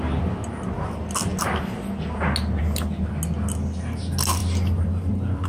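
A person biting into and chewing a toasted triple grilled cheese panini, with a few short crunches of the grilled bread, over a steady low hum.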